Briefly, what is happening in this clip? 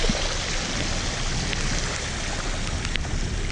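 Riding a 29-inch mountain bike with wind buffeting a handlebar-mounted action camera's microphone, over a steady rush of tyre and ride noise with scattered clicks and rattles.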